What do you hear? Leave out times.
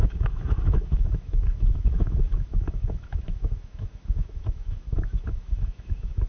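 Wind buffeting the microphone of a camera on a paddled inflatable kayak: a loud, gusty low rumble, with the splash of double-bladed paddle strokes in the water.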